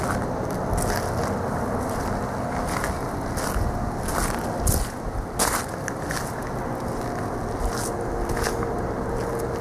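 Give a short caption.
Deutz F8L413 air-cooled V8 diesel of a Wagner ST3.5 Scooptram loader idling steadily, with scattered crunching and clicking steps close by.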